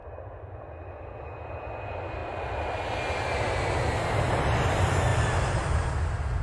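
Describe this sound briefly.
An airplane passing overhead.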